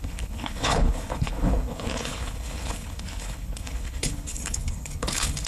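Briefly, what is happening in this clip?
Hands squeezing and crumbling loose crushed gym chalk.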